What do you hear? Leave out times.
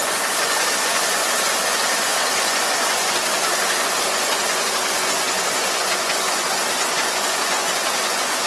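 Rice combine harvester running under load as it cuts and threshes flattened, lodged rice: a loud, steady mechanical noise of engine and clattering cutting and threshing works, unbroken throughout.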